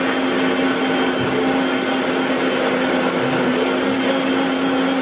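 Electric kitchen mixer grinder running at full speed, a loud, steady motor whine with the blades whirring in the jar.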